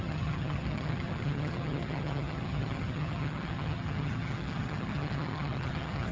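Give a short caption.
Model freight train cars rolling past on the layout track: a steady, low rolling noise of wheels on the rails.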